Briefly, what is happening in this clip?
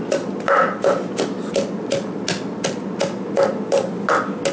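Wooden pestle pounding garlic in a large wooden mortar, the Lao way.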